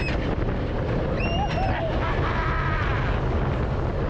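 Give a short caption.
Wind buffeting the microphone on a moving roller coaster, a loud, steady low rumble. Riders' screams rise and fall over it several times.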